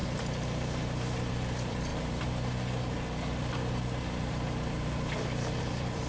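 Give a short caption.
Sewer jetter's engine and pump running steadily with an even drone.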